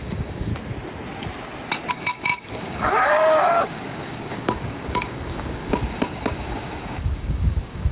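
Pickleball play: sharp, hollow pocks of a plastic pickleball striking a paddle and bouncing on the concrete court. There is a quick run of four taps about one and a half seconds in, then scattered single hits. A short vocal cry comes about three seconds in.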